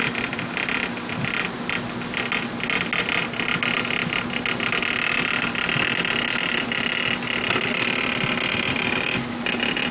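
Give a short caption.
Coil-type putt-putt steam boat running, its copper coil vibrating against a mini Altoids tin and the bottom of a Coke can to give a fast, high metallic rattle.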